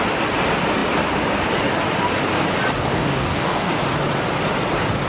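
Heavy tropical rain pouring down onto a paved street and parked cars, a loud, steady hiss with no let-up.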